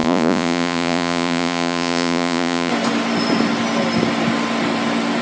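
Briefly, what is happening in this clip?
205 series 5000-subseries EMU's VVVF inverter whine falling in pitch as the train brakes into the station, over a steady electrical hum.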